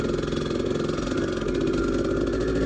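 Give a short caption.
1983 Maico 490's single-cylinder two-stroke engine running under load on a trail ride, its pitch rising and falling with the throttle.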